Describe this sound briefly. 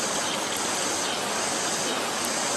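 Shallow mountain stream rushing over rocks in a riffle, a steady rushing noise.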